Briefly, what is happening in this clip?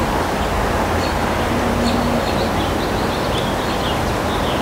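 Wind blowing through a tree canopy, a steady rustle of leaves.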